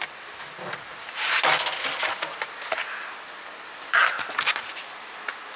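Handling sounds of a folder being taken from a metal locker and opened: light clicks, a loud rustle about a second in, and another cluster of rustles and clicks around three and a half seconds in.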